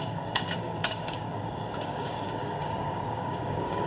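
Light metallic clicks and clinks from a kitchen mixer tap's metal fittings, braided flexible hoses and pliers being handled, about four in the first second and a half. Then a steady low hum.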